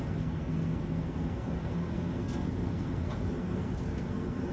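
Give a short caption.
Boeing 737 cabin noise while taxiing.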